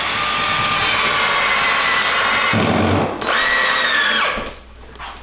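Cordless drill running under load into a willow pole: one long steady run of about three and a half seconds, a brief stop, then a second shorter burst whose whine rises and falls in pitch.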